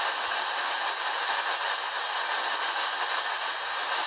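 Steady shortwave static hiss from an ATS-20 receiver's speaker, tuned in upper sideband, with no voice coming through. The hiss is cut off sharply at the top by the receiver's 4 kHz bandwidth filter.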